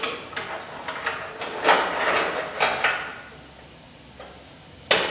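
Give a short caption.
Plastic wiring-harness clips clicking into the inner panel of a 2007 Honda Civic Si's deck lid.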